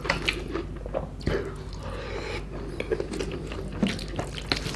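Bare fingers mixing and squeezing rice into gravy curry on a steel plate: irregular wet squishing and small sticky clicks.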